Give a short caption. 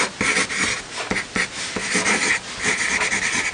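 Tombow Mono 100 B-grade graphite pencil writing cursive on paper: a soft scratching of pencil strokes, broken by short pauses between strokes and letters.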